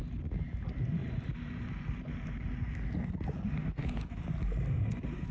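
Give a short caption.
Boat engine running steadily under way, a low rumble with wind buffeting the microphone.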